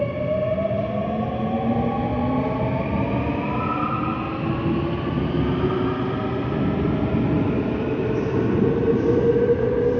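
Seoul Subway Line 9 electric train departing the station, its traction motors whining in several tones that rise steadily in pitch as it accelerates, over the rumble of wheels on rail. A few sharp clicks come near the end.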